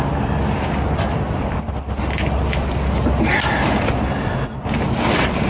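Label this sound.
ratchet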